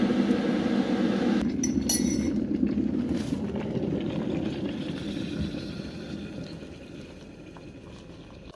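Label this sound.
electric kettle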